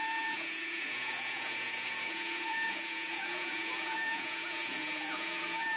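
CNC router carving wood: the spindle runs with a steady whine and hiss, while lower motor tones step up and down in pitch every half second or so as the machine moves between cuts.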